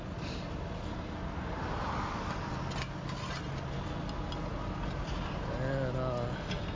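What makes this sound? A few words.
truck engine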